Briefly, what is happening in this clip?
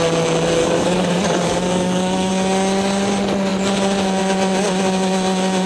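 Two-stroke Easykart racing kart engine running hard, recorded onboard. Its pitch climbs slowly and holds.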